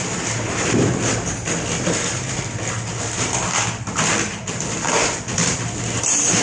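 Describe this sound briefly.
Plastic wrapping crinkling and rustling in short crackles as a wrapped dumbbell weight plate is handled, over a steady hiss.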